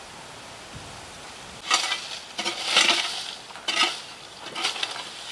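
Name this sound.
rustling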